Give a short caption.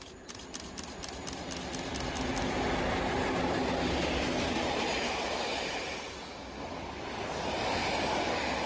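Train of two Colas Rail class 37 diesel locomotives, 37025 and 37116, top-and-tailing yellow test coaches, passing at speed.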